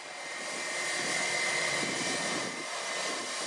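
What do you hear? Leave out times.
Jet airliner engines running.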